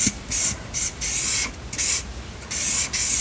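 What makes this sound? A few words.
marker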